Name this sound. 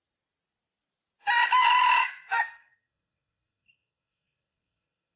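junglefowl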